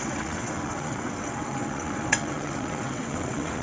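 Breaded chicken leg pieces deep-frying in a pan of hot oil, a steady sizzle, now fully fried. There is a single sharp click about two seconds in.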